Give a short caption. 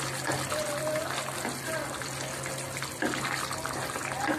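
Chicken simmering in a thick tomato gravy in a frying pan, bubbling and sizzling faintly, while a wooden spoon stirs it and knocks against the pan several times.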